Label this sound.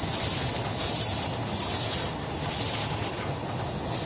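airbrush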